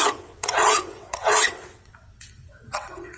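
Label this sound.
file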